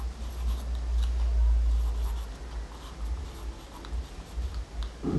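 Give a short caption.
Pencil writing on lined notebook paper: faint short scratching strokes over a steady low hum.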